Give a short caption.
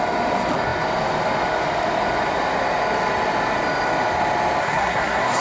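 Radio-controlled model tow truck's sound unit playing a diesel engine running steadily.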